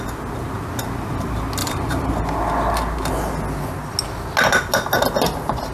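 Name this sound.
wheel nuts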